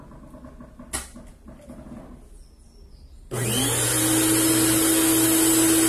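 Mondial Prática 400 W stand mixer's motor switched on with empty beaters, spinning up quickly to a steady high whine and running for about three seconds, then switched off near the end and winding down with falling pitch. A single sharp click comes about a second in, before the motor starts.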